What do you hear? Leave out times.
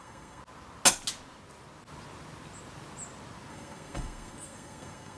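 A single suppressed shot from a Rossi 8122 .22 LR rifle firing a low-powder CCI Quiet-22 subsonic round through a SAK sound moderator.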